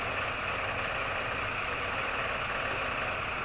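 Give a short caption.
Jelcz M121M city bus heard from inside while under way: its engine and drivetrain running with a steady whine.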